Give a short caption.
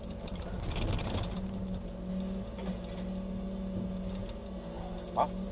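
Scrap-handling crane running under load, a steady hum from its engine and hydraulics as the orange-peel grapple lifts a pressed car and swings it over.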